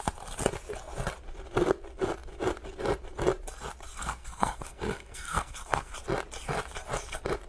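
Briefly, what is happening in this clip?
Crunching and cracking of frozen honey ice being bitten and chewed, mixed with scraping as pieces are prised out of a silicone mould: a dense, unbroken run of sharp crackles.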